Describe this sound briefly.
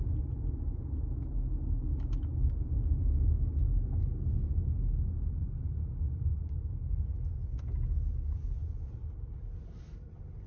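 Low, steady rumble of a car's engine and tyres heard from inside the cabin while driving slowly.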